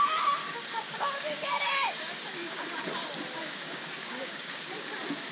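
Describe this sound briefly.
Steady rush of water pouring from a pool's tree-shaped fountain into the pool, with children splashing.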